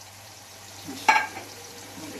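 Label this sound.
spoon on pan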